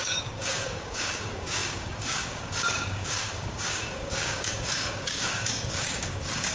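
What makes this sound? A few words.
knocking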